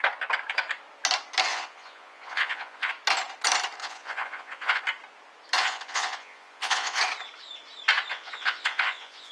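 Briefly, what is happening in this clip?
Brass .308 Winchester cartridge cases clinking as they are dropped by hand, a few at a time, into the metal tank of an ultrasonic cleaner.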